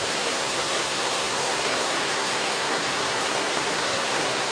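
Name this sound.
stream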